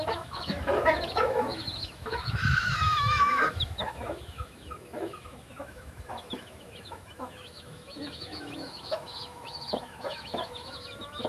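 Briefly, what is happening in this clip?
A mother hen clucking among her brood, with chicks peeping in short, high calls throughout.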